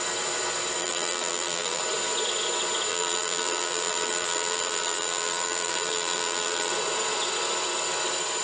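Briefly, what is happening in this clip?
9x20 metal lathe, converted to CNC, with its spindle driven by a treadmill motor at high speed, taking the finish pass on a hardened bolt: steady machine running with the cutting tool feeding along the part, a steady high whine with many tones over a noisy hum.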